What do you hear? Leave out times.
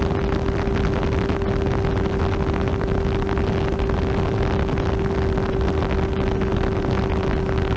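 Small electric FPV flying wing in steady cruise, heard from its onboard camera: the 2203.5 1650kv brushless motor and 6x4 propeller run at one unchanging pitch over a constant rush of wind noise.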